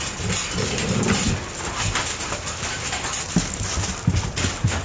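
Several dogs moving about on gravel and a metal platform: paws scuffling and scrabbling, with a few dull thumps between about three and a half and five seconds in.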